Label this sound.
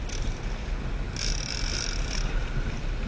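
fishing reel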